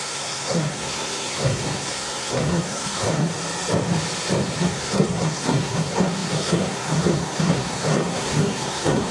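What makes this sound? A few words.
steam locomotive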